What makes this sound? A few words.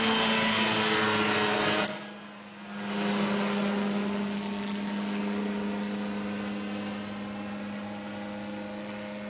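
ultralight aircraft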